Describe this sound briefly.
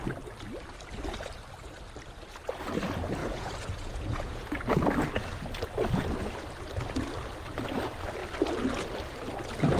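Shallow river riffle rushing over rocks around a kayak, with irregular splashes of water against the hull and paddle, over a steady low rumble.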